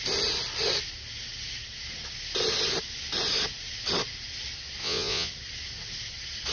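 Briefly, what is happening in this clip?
Aerosol spray-paint can spraying in dozens of short bursts.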